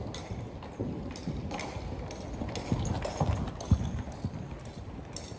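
Saddled horse's hoofbeats on soft dirt arena footing as it circles on the lunge line, loudest as it passes close by about three seconds in.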